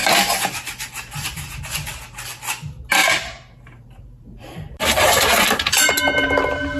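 Dice rattling and clicking inside a plastic cup swirled across a tabletop to stack them, in quick clatters, with a sharp knock about three seconds in; the rattling stops for a moment, then starts again.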